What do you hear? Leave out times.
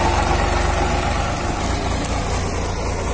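A 1991 Swaraj 735 FE tractor's three-cylinder diesel engine running steadily as the tractor drives along, with a low, even exhaust beat.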